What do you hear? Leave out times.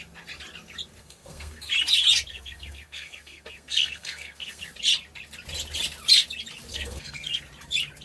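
A flock of budgerigars chirping and warbling together in a steady, busy chatter of short, quick calls with frequent sharp clicks.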